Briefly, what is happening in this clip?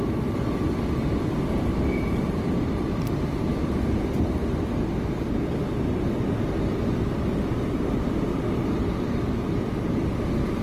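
Seoul Subway Line 8 electric train running steadily between stations, heard from inside the passenger car: a constant rumble of wheels on the rails with a faint steady high tone above it.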